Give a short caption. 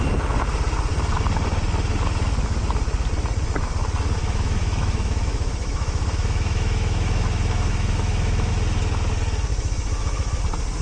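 Honda CT125 Hunter Cub's single-cylinder engine running while riding, heard as a loud low rumble mixed with noise.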